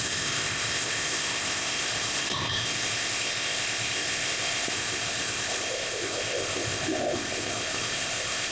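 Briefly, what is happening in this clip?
Bathroom sink tap running steadily into the basin, with a few short knocks against the sink.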